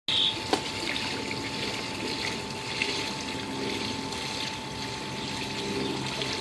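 Steady trickling and splashing of pool water from a small waterfall spilling into a backyard swimming pool, with a single click shortly after the start.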